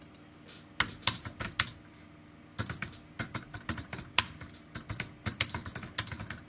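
Typing on a computer keyboard: a run of key clicks from about half a second in, a short pause, then steadier typing.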